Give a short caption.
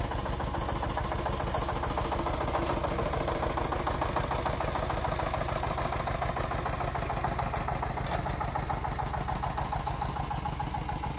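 Two-wheel walking tractor's single-cylinder diesel engine running with a steady, rapid chugging beat.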